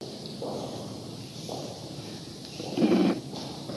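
A man's short, low vocal sounds without words, the loudest about three seconds in, over steady room hiss. A sharp click comes just after the start.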